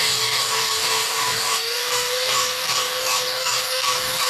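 Angle grinder beveling the edge of quarter-inch steel flat stock to about 45 degrees as weld prep: a steady motor whine that drops slightly as the disc bites into the steel, over the grinding hiss. From about two seconds in, the grinding pulses in even passes, about three a second.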